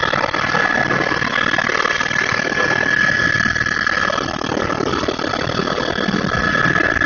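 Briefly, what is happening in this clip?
Helicopter engine and rotor running steadily, heard from inside the cabin.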